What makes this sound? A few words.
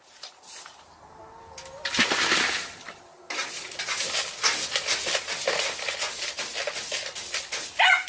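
sweeping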